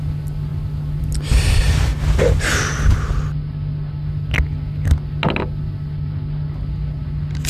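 Plastic water bottle being handled: a couple of seconds of crinkling as it is picked up, then three sharp clicks and a short hiss near the end, over a steady low hum.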